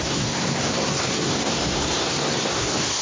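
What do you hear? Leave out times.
Aluminium stovetop pressure cooker blowing its whistle: the weight valve lifts and vents steam in a loud, steady hiss that starts suddenly. This is the cooker at full pressure, one of the whistles counted to time the dal.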